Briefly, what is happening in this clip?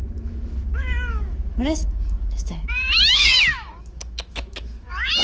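A cat meowing.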